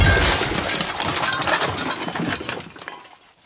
Window break
This is a sound of a window being broken.
glass, crash, shatter, breaking